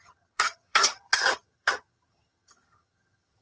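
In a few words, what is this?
ladle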